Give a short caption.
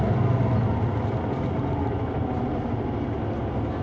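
Articulated diesel bus (a 2004 Neoplan AN459 with a Caterpillar C9 engine) heard on board under way, the engine's rumble under a steady high howl.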